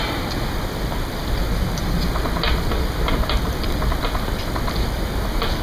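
A few faint, irregular small ticks from fingers handling the hook and tying thread while a fly is tied by hand, over quiet room tone.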